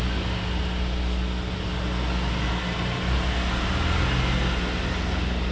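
Steady low mechanical hum with no sudden events.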